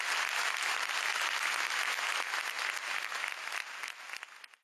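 Audience applauding. The clapping fades over the last second and then cuts off abruptly.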